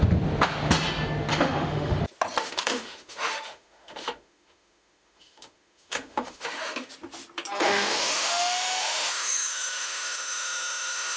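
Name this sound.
table saw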